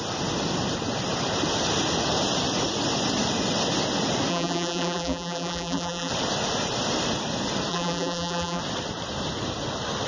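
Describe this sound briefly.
Steady rushing water: surf breaking on a stony beach, blended with a shallow river running over stones, swelling and easing slowly.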